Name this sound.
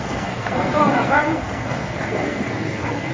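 crowd voices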